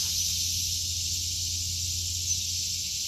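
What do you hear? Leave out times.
Chorus of cicadas.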